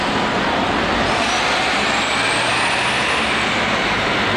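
City transit buses and other traffic moving past, with a steady loud rumble of engines and tyres. A faint high whine rises and then falls away in the middle.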